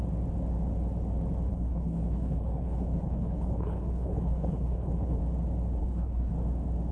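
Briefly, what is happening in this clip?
A motor-driven pump unit running steadily, giving a loud, even low hum and rumble, with a few faint ticks now and then.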